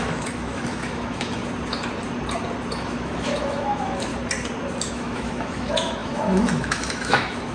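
Close-up eating sounds: scattered crunches and clicks of crispy fried food being bitten, chewed and picked up from plates, over a faint steady hum.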